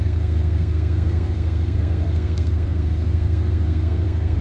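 Boat engines running with a steady, loud low drone as a fast passenger ferry pulls away from the quay.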